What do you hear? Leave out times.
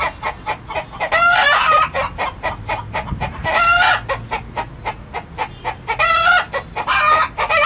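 Chickens clucking.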